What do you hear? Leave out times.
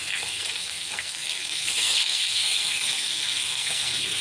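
Marinated fish steaks shallow-frying in hot oil in a pan, a steady sizzle, with occasional clicks and scrapes from a metal slotted turner against the pan.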